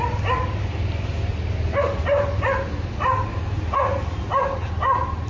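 A dog barking repeatedly in short barks: two near the start, then a run of about seven, roughly one every half second, from about two seconds in.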